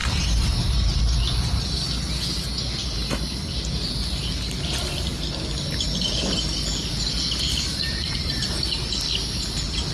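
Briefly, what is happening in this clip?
Outdoor ambience of insects chirping steadily, with a repeating high pulse over a low rumble.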